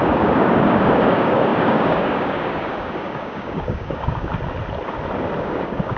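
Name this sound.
ocean waves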